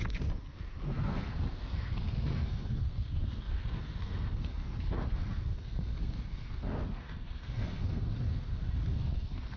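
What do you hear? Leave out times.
Wind buffeting the microphone of a camera on a mountain bike riding fast over a dirt and gravel track, with frequent knocks and rattles as the bike jolts over bumps.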